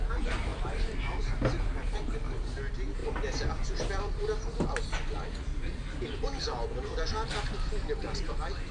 atmosphäre im baumarkt, morgens
soundmap nrw: social ambiences, art places and topographic field recordings